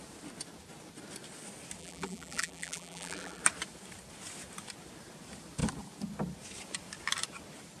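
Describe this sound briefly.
Scoped bolt-action hunting rifle being unloaded by hand: a scattering of light metallic clicks and knocks as the magazine is taken out, the bolt is worked and the cartridges are handled.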